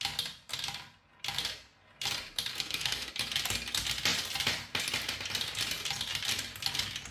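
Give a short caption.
Marbles rolling and clattering along wooden spiral tracks and plastic marble-run chutes.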